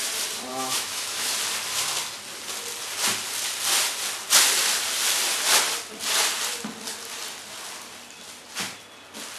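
Thin plastic carrier bag crinkling and rustling as a boxed camera lens is pulled out of it, loudest about halfway through and quieter over the last few seconds.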